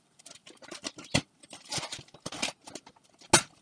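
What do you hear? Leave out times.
Irregular clicks, knocks and rustles of packaging being handled while a submersible pump is unpacked, with a handful of sharper knocks spread through.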